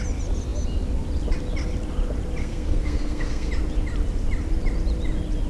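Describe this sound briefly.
Birds chirping and calling from the riverbank.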